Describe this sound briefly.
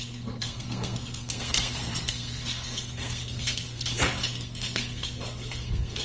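Dogs' claws clicking and tapping irregularly on a hard floor as they walk and move about, over a steady low hum.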